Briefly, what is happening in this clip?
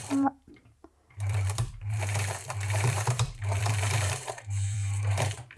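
Electric sewing machine running as it stitches a fabric seam, in stop-start runs.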